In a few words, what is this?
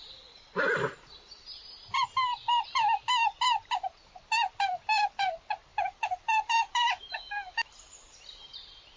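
horse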